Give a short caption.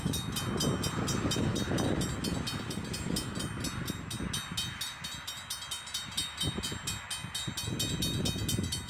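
Level crossing warning bells ringing rapidly and steadily over an uneven low rumble.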